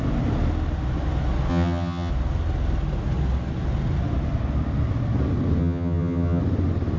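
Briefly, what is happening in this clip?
Adventure motorcycles' engines running steadily at low speed, heard from the rider's own bike with another bike just ahead, inside a rock-walled tunnel.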